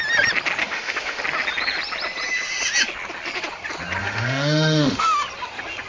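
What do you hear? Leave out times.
Animal calls.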